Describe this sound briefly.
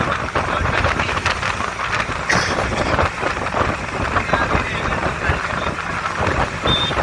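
Wind buffeting the phone microphone over the rumble of a moving vehicle, heard from an open seat on top of the vehicle at highway speed.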